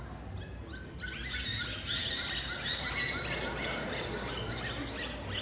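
Dolphins whistling through their blowholes on cue: a rapid run of short, high rising chirps, about four a second, starting a little over half a second in and stopping near the end.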